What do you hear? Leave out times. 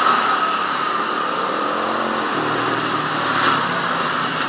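Street traffic: motor vehicle engines passing on the road.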